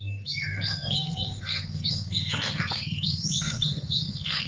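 Wild birds chirping in a rapid series of short, falling notes, several a second, over a steady high-pitched whine and a low hum.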